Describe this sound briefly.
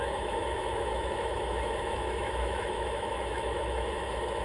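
Steady drone of an aircraft's engine and propeller heard inside the cockpit.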